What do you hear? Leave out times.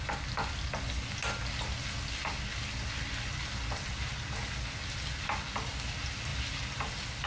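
Julienned ginger sizzling in hot olive oil in a wok, stirred with a wooden spoon that now and then clicks against the pan.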